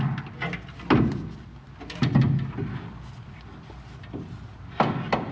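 Starter motor being worked up into place by hand under a truck: its metal body knocks and scrapes against the surrounding metal in a few separate clunks, two of them close together near the end.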